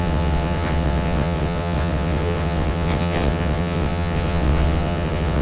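Steady low electrical hum with a few faint clicks and rustles from hands working the hoses in the engine bay, about three seconds in.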